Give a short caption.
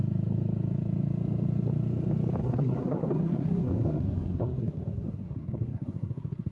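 Yamaha NMAX scooter's single-cylinder engine starting up suddenly and running steadily while it pulls away at low speed.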